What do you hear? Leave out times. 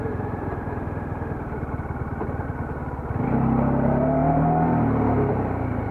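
Motorcycle engine running under the rider, its pitch rising and falling with the throttle, over steady wind and road noise.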